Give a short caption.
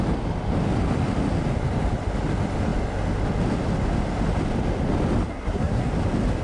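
Strong wind rushing and buffeting over the microphone, with the BMW R1200 GS Adventure's boxer-twin engine running underneath at road speed. The noise is loud and steady throughout.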